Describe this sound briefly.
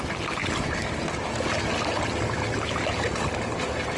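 Splashing and trickling of shallow water as dogs wade and paw in it, with small scattered splashes over a steady rush of noise.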